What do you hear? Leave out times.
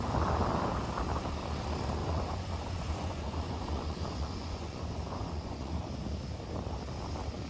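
Boeing 747 freighter's four jet engines running as the aircraft rolls away down the runway: a loud, steady, low rumble that slowly fades a little.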